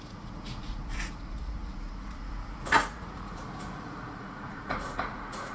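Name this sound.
handling noise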